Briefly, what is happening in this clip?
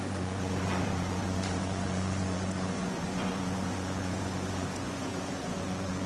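Muddy floodwater rushing through a river narrowed by steel sheet piles, with an even hiss, under a steady low hum from a running engine.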